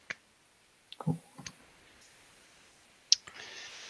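Two sharp, isolated clicks, one just after the start and one near the end, in an otherwise quiet room; a short word is spoken softly at about a second in.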